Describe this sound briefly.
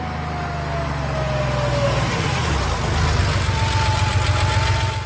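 A vehicle engine running.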